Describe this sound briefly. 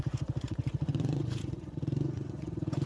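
Motorcycle engine running under load on a steep, rough climb, its pitch rising and falling as the rider works the throttle.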